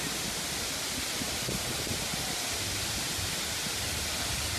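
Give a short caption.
Waterfall cascades of the Iguazu Falls heard close up: a steady, dense rush of falling water with a low rumble underneath.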